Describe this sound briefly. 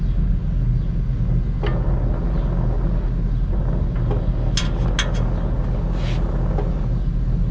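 Gas brazing torch flame burning with a steady low rumble while it heats a copper refrigerant pipe joint on an air-conditioner compressor, with a few light sharp clicks scattered through it.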